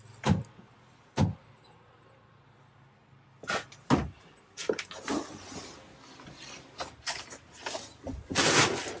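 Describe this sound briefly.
Handling noises in a small boat cabin: two sharp knocks.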